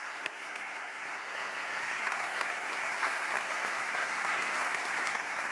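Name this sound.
audience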